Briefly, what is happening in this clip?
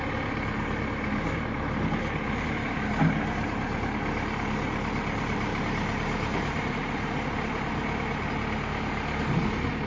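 JCB 3DX backhoe loader's diesel engine running steadily while the backhoe is worked on a test run after repair, with a few short knocks.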